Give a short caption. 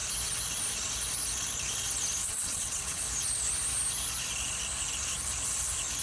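Hot air rework gun blowing onto a surface-mount IC to melt its solder: a steady high airy hiss with wavering squealing whistles, over a low hum.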